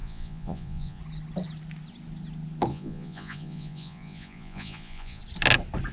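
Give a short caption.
Steady low hum of a bass boat's electric motor.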